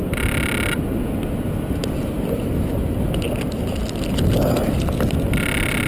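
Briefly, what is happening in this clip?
Steady wind rush buffeting the microphone during paraglider flight.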